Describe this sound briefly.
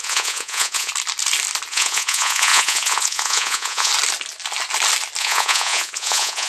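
Clear plastic keyboard membrane sheets being crumpled and squeezed into a ball by gloved hands: a continuous crinkling crackle.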